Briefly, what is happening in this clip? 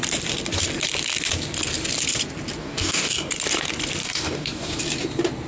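Plastic fidget toys and a crinkly plastic packet handled on a fabric surface: scattered crinkling and light clicks.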